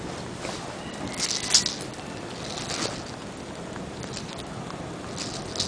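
Kitten eating bonito flakes from a metal bowl: small clusters of crisp ticks and crunches. The loudest cluster comes about one and a half seconds in, with more near the end.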